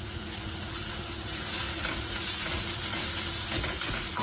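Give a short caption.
Minced pork, garlic and sliced carrots frying in oil in a wok, sizzling steadily. A spatula stirs and scrapes through it in spells of louder, rougher noise, with a few sharp clicks of the spatula against the pan.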